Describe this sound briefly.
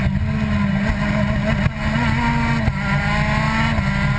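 Racing kart's engine heard on board at speed, its pitch rising and falling with the throttle through the lap.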